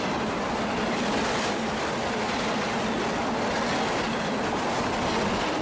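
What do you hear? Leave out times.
CSX freight train of auto rack cars rolling past close by on steel wheels, a loud steady din.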